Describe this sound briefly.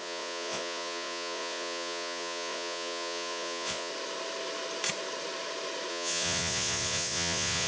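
Stick welding with a Suzukid WELD-ON140 arc welder set near 140 amps: the electrode arc crackles and hisses steadily while tack welds are laid.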